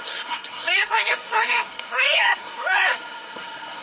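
Indian ringneck (rose-ringed) parakeets talking: a run of about five short, high-pitched, speech-like phrases whose pitch rises and falls, ending a little before the last half-second.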